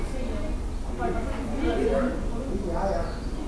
Eguisheim, Rue du Allmend, Frankreich - Conversation at lunch
Conversation of people having lunch (with open windows)